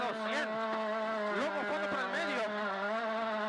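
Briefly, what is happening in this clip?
Rally car engine at high, steady revs heard from inside the cabin at full speed on gravel.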